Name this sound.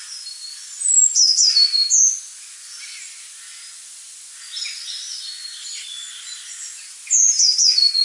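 songbird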